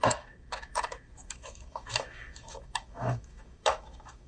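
Screwdriver clicking and scraping on the screw terminals of a plug-in alarm transformer as a wire is fastened under a terminal screw: one sharp click about a quarter second in, then about half a dozen lighter, irregular clicks.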